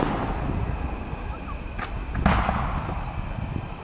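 Aerial fireworks shells bursting: one sharp bang about two and a half seconds in that rolls off in a long echo. The tail of an earlier bang is still dying away at the start, and a few faint pops are heard.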